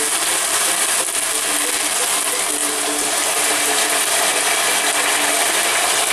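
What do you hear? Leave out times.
Risotto rice sizzling steadily in a hot pan, stirred with a wooden spoon.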